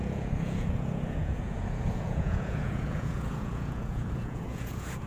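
Street noise: wind buffeting the microphone over a low, steady vehicle rumble, with one short click about four and a half seconds in.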